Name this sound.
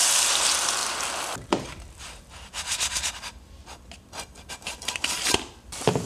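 frying food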